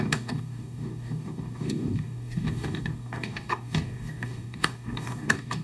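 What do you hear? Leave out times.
Small, irregular plastic clicks and taps of HO scale freight cars being handled on the track as fingers work the couplers to join a boxcar to a hopper car.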